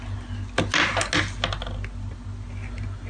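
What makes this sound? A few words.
drawing tools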